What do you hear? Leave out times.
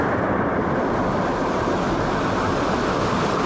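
River water running steadily over rocks.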